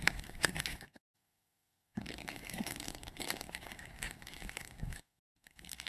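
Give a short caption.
Aluminium foil crumpled by hand.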